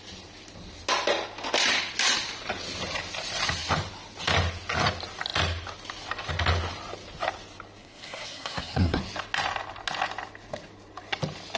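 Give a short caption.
Irregular clicks, taps and knocks of hard plastic from a toy bus being handled, as the battery compartment cover on its underside is lifted off and pressed back into place.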